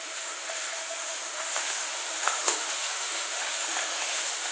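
Boiled mutton pieces frying in hot oil in a wok: a steady sizzle with a few sharp pops and crackles.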